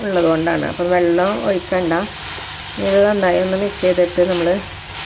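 A metal spoon stirring and scraping a grated-coconut and leaf stir-fry in an earthenware pot over the heat. Each stroke gives a short squeaky scrape, over a light sizzle, with a brief pause a little before the middle.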